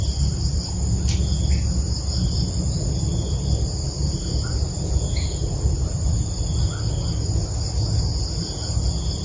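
A steady high-pitched insect chorus drones without a break over a low steady rumble, with a few faint short chirps and a single light click.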